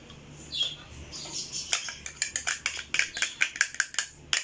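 A utensil tapping and scraping against a small dish, knocking chopped spring onions into a mixing bowl: one tap, then a quick run of sharp taps about one and a half seconds in.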